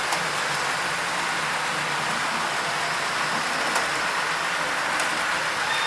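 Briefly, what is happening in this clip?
Model train running past: a model BLS electric locomotive and its passenger coaches rolling over the model track, a steady rushing rattle of wheels on rails and motor.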